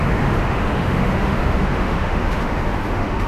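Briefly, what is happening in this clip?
Steady rumble and hiss of city road traffic, with no distinct events.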